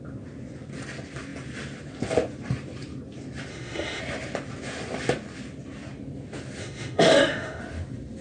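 A girl coughs once, loud and sudden, about seven seconds in. Before it there are a few faint knocks and handling sounds.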